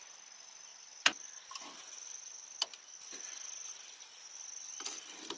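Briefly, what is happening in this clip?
Sharp single chopping knocks.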